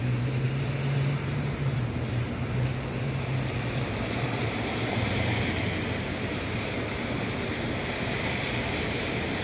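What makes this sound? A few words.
engine drone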